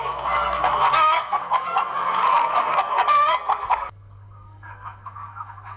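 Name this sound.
chicken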